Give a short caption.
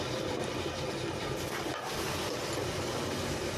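Charcoal forge fire.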